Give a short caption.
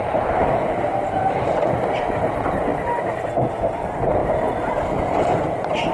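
Spider amusement ride running: the ride car rattles and clanks steadily as it spins, with many sharp knocks scattered through, and voices underneath.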